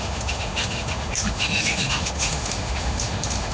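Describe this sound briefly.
A pug making small dog sounds as it chases and plays with hens on grass, amid many short rustles and clicks.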